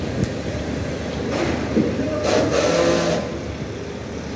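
Building-site noise: a steady low rumble with a few short knocks, and a louder hiss with some pitched tones in the middle lasting nearly two seconds.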